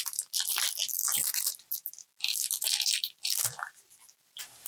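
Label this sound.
plastic bag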